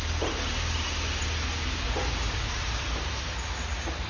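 Steady low rumble of wind buffeting the microphone outdoors, with a few faint, short, high falling chirps.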